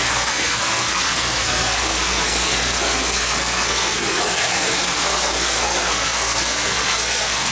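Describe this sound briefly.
Steady, even rushing noise with no breaks, of the kind running water makes.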